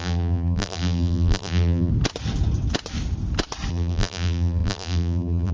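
KWA MP7 gas-blowback airsoft gun on propane fired semi-automatically: eight sharp single shots, evenly spaced about two-thirds of a second apart.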